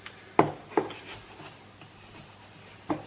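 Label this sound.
coffee maker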